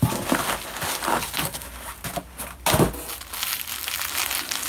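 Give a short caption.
Crumpled newspaper packing rustling and crinkling as it is pulled out of a cardboard box, an irregular run of crackles with a few sharper clicks.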